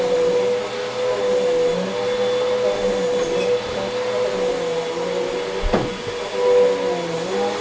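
Upright vacuum cleaner running over carpet, a steady rush of air with a constant motor whine. Two sharp knocks come near the end, about two and a half seconds apart.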